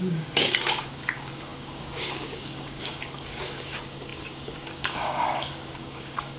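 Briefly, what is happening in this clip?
Close-up eating sounds: biting and chewing soft skewered fish cake, with scattered clicks and knocks of the wooden skewers and bowl.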